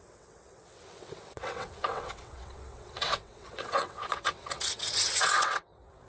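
Steel parts of a Sturmey-Archer S5C internal gear hub clinking and scraping against each other as they are slid along and off the hub axle. The clinks begin about a second in, grow denser and louder, and cut off suddenly about five and a half seconds in.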